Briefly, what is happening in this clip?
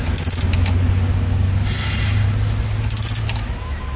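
Mini Cooper S crankshaft turned by hand with a ratchet wrench, oil pan off: a creaking, rasping noise on each pull.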